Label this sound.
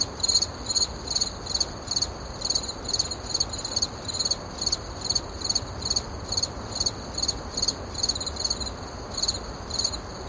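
cricket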